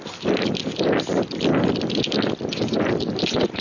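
Footsteps of a person hurrying over a grassy field, in a steady rhythm of about two steps a second.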